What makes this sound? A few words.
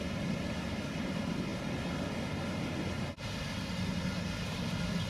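engine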